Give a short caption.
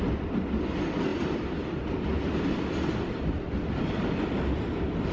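New York City subway train heard from inside a car as it pulls out of the station.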